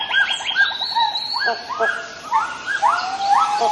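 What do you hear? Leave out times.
Tropical rainforest chorus of birds and other animals calling over one another.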